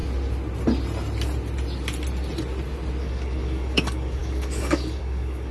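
A steady low mechanical hum, with a handful of sharp clicks and knocks from truck dashboard wiring and its connectors being handled.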